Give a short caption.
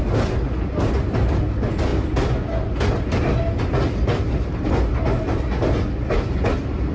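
Wooden carriage of the Hythe Pier Railway's third-rail electric train rolling along the pier track: a steady low rumble with the wheels clicking over rail joints.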